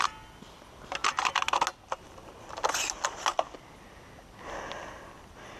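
Dry leaves and twigs crackling underfoot as someone moves and crouches in leaf litter, in three short bursts of sharp crackles, then a softer rustle near the end.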